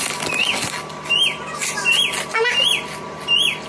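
A small bird chirping over and over, each chirp a short rise and fall in pitch, repeating roughly every half second to second, with scattered sharp crackles and a faint steady hum underneath.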